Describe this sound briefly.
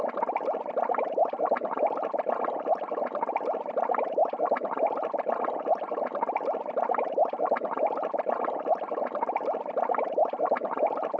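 Steady bubbling and churning of aquarium water.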